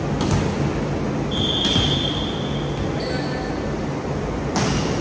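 A referee's whistle blows once, a steady shrill tone lasting about a second, a little over a second in. Near the end comes a sharp smack of a hand hitting a volleyball on a serve, over the steady low hum of a large gym hall.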